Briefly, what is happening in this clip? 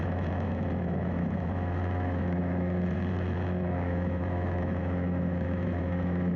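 High-pressure washer lance with a turbo nozzle blasting water onto terracotta roof tiles to strip lichen: a steady hum with the hiss of the spray.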